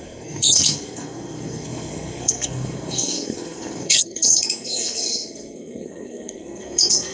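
Caged lovebirds chirping, with loud, high-pitched calls in three clusters: about half a second in, around the middle, and near the end.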